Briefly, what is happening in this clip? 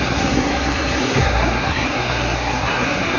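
Terex TW85 wheeled excavator's diesel engine running steadily under hydraulic load as the arm and rotating bucket spread gravel.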